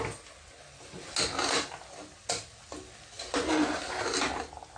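Stainless steel ladle knocking and scraping against the metal pot of a pressure cooker while vegetables and peas are stirred into masala. It makes a series of irregular clinks and scrapes, loudest in two clusters, one in the first half and one near the end.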